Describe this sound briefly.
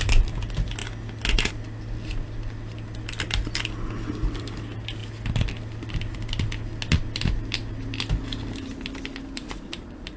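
Light, irregular clicks and rubbing from a McFarlane DC Multiverse Batman plastic action figure's joints and limbs as it is handled and posed, over a low steady hum.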